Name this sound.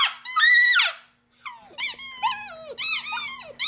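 squeaky toy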